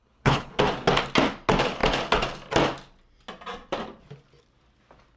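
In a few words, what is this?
hat handling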